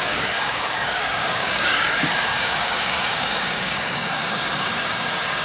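Skin Research Institute StyleWrap 4-in-1 hot-air dryer brush with its straightening brush attachment, running with a steady rush of blown air as it works through hair.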